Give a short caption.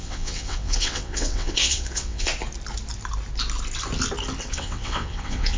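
Close-up chewing and biting of crispy rice pancake (banh xeo).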